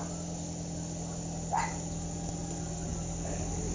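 A dog barking twice, two short barks a little under two seconds apart, over a continuous high insect buzz and a steady low hum.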